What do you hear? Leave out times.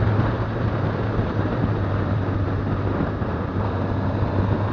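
Motorcycle engine running at a steady cruise under wind and road noise, heard from the riding bike itself.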